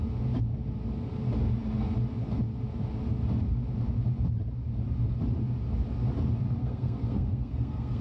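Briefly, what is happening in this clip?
103 series electric train running steadily, heard from inside the passenger car: a continuous rumble of wheels on rail under a steady low hum.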